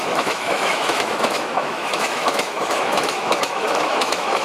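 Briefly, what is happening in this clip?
Diesel-hauled meter-gauge commuter train passing close by, its coaches clattering and its wheels clicking over the rail joints.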